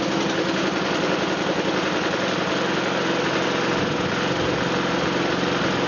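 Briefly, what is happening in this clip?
Hayter Spirit 41's Briggs & Stratton single-cylinder petrol engine running on its own just after starting, revived by a new spark plug in place of one screwed in so far it had no gap. It revs up and down a little, which the mechanic puts down to a crinkled carburettor diaphragm.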